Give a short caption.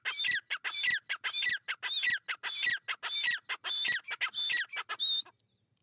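Grey francolin calling.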